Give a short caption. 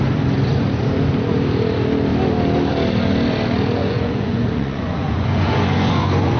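Road traffic passing close by.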